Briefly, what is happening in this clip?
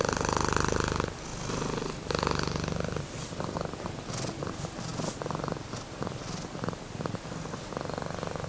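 Domestic cat purring steadily, the purr swelling and fading in a regular rhythm with its in- and out-breaths.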